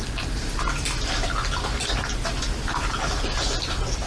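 Dog eating from a ceramic plate: faint, irregular small clicks and smacks of mouth and teeth on the food and plate, over a low steady hum.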